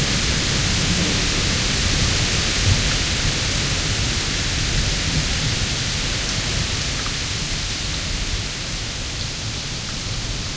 Suburb ambience, light rain, raindrops on concrete, heavy wind, thunders. Recording was made with 3DIO + Sound Devices Mix Pre 10 II.
ambience, lightning, nature, rain, raindrops, storm, suburb, thunder, trees, weather, wind